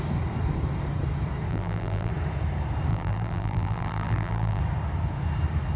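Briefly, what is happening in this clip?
Jet engines of a Ryanair Boeing 737 at low taxi power, a steady low rumble with a faint whine above it that swells and fades a little.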